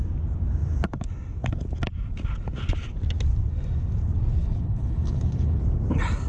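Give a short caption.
Steady low rumble of wind buffeting the camera's microphone, with a few light knocks and clicks from handling gear in the kayak.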